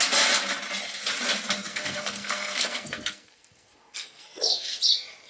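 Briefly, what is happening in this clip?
Lumps of charcoal poured from a metal bucket into a metal stove drum.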